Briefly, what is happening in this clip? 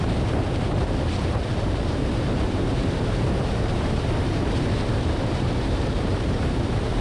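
Steady road and wind noise from a 2018 Nissan Armada driving along: an even low rumble with a hiss of rushing air over it, unchanging throughout.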